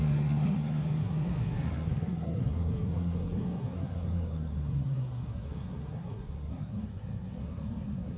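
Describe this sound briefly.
Road traffic rumble.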